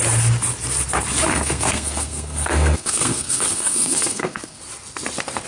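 Nylon fabric rustling and crinkling in short scattered bursts as a stuff sack is packed by hand, with a faint low hum that cuts off about halfway through.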